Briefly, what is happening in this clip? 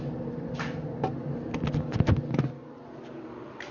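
Steady hum of a running kitchen appliance, with scattered sharp clicks and knocks of dishes and glassware.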